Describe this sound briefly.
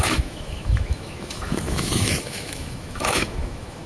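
Long-handled metal shovel digging in dry, stony soil: sharp crunching strikes of the blade going into the ground, about eight in all, between hissing swishes of loose earth being scooped and thrown.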